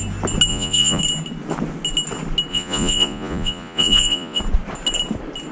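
A hiker's small bear bell jingling in quick, irregular rings, several a second, shaken with each step of the walk.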